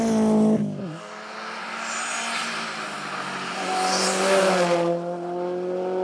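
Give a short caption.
Several turbocharged hill-climb race cars, among them a Lancia Delta, driving past one after another at full throttle. The engine note climbs and drops with gear changes.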